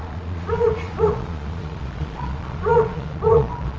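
A dog barking off and on in short barks, two pairs of quick barks about half a second apart.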